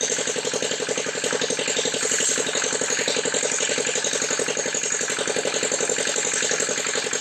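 A small engine running steadily at idle, with a fast, even chugging pulse.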